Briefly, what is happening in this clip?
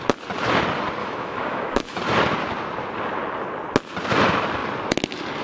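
A 19-shot, 30 mm consumer firework battery (Piromax Sky Flash PXB2211 'Iryd') firing shot after shot.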